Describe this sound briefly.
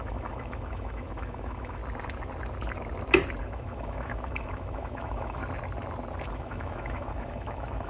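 Pots of food simmering on a stovetop: a steady bubbling full of small pops.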